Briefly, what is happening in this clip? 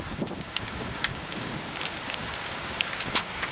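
Storm wind gusting over the microphone with rain, steady rushing noise dotted with many sharp ticks of raindrops striking close by.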